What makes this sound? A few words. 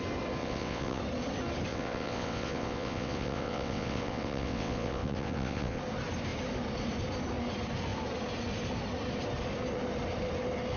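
freight train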